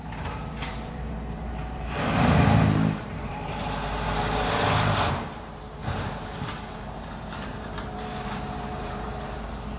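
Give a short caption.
Alpha Wolf XP brush cutter mulching.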